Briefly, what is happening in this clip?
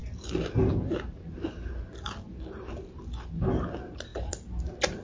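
Close-up crunchy chewing of Cheetos-coated breaded shrimp.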